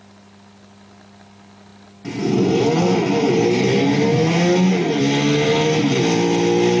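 A faint, low, steady hum for about three seconds, then a motorcycle engine suddenly starts revving loudly, its pitch rising and falling over and over, played through an old tube TV's speaker.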